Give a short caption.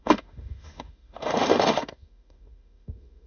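Die-cast metal toy cars clattering and shifting in a plastic tub as it is handled, in a few short bursts.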